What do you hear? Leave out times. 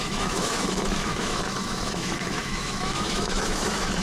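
Commander electric unicycle riding over a dirt and gravel trail: steady tyre and wind noise with occasional jolts.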